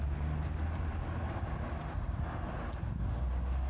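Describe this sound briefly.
Road vehicle running: a steady, loud low rumble of engine and road noise.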